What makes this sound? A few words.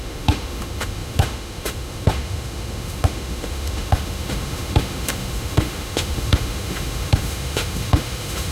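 basketball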